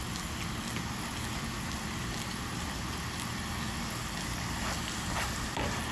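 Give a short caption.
Corn tortilla frying in hot oil in a skillet: a faint, steady sizzle with small scattered pops.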